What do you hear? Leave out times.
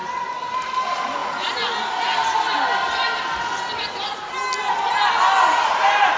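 Arena crowd voices and shouting.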